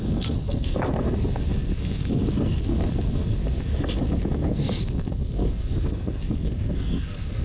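Wind buffeting the microphone: a loud, steady low rumble, with a few brief ticks over it.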